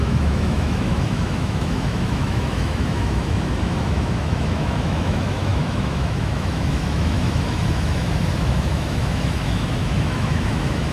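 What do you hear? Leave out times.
Steady rumble of city road traffic.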